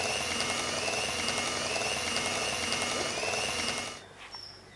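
Electric hand mixer running steadily in a glass bowl, beating flour into cake batter, with a constant motor whine; it switches off about three and a half seconds in.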